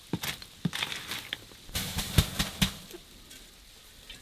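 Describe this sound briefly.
Ash and glowing embers being scraped and raked over a clay hearth floor.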